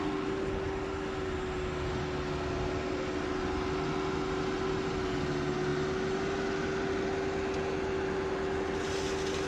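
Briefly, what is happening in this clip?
An engine running steadily at constant speed with an unchanging pitch.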